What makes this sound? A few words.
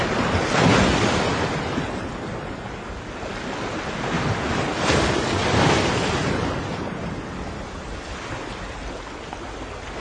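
waves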